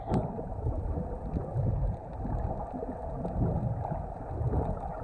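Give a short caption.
Water sloshing and gurgling heard underwater through a camera's waterproof housing: a loud, muffled, uneven rumble.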